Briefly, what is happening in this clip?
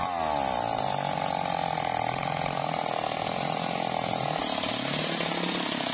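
Stihl MS 382 two-stroke chainsaw cutting through a felled log at high revs.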